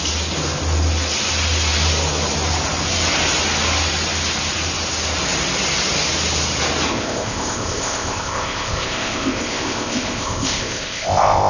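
Water spraying from a hose onto a wooden, glass-paned door: a steady hiss of spray with a low hum underneath.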